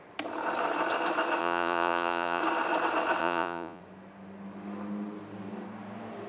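Motor of a homemade voice-coil winding jig starting suddenly and running for about three seconds as it spins the former to wind copper wire, a steady whine with fast light ticking over it. It then drops to a quieter, lower hum.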